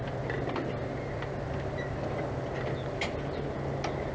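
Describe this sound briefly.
A distant engine running steadily as a low hum.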